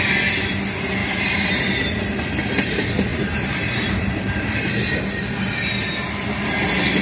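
Double-stack intermodal well cars rolling past close by: a steady rumble of steel wheels on rail.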